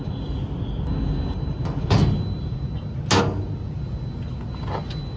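Two sharp clunks about a second apart, then a fainter knock, as the padded seat lid of a steel storage compartment on an electric tricycle is moved and knocks against the box, over a steady low rumble.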